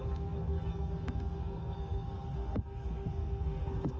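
Cabin noise inside an Airbus A319 moving on the ground: a steady low rumble from the engines and airframe with a constant hum over it, and a couple of sharp knocks about a second in and near three seconds.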